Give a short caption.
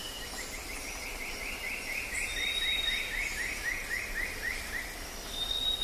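Several birds calling over a steady low hiss.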